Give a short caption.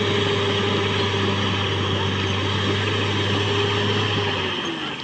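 Caterpillar D6R XL bulldozer's diesel engine running steadily as the machine works.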